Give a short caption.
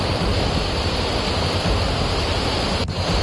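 Steady rushing noise of heavy rain and floodwater.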